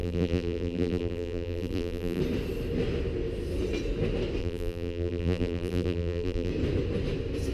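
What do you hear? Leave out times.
Freight cars of a mixed manifest train rolling steadily past: a continuous rumble of steel wheels on rail with a regular clatter as the wheels cross rail joints.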